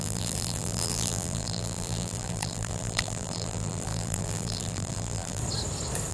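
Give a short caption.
Outdoor ambience.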